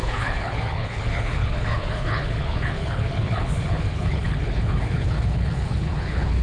Zhongshan Park Station, Changning District - walking in the Station
walking in the Station, Broadcasting messages in the Station, Binaural recording, Zoom H6+ Soundman OKM II